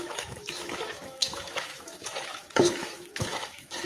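Bare hand squeezing and turning raw pork pieces in a metal pot to rub in the salt and spice marinade: irregular wet squelching of the meat, with a few sharper slaps about one and two and a half seconds in.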